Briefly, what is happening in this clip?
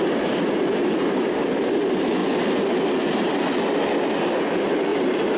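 Freight train passing a station at speed.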